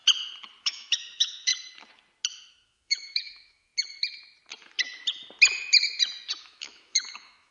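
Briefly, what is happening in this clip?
Mouse squeaking: quick runs of short, high-pitched squeaks, one after another with brief pauses between.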